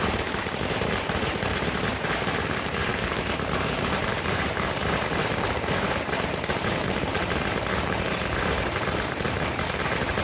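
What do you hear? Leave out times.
Firecrackers going off in a loud, dense, unbroken crackle of rapid bangs.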